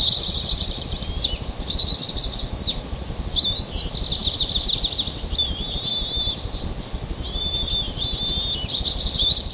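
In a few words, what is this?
bald eaglet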